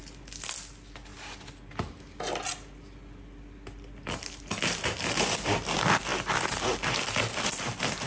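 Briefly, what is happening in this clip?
Knife cutting down through the hard, crisp crust of a freshly baked sourdough loaf.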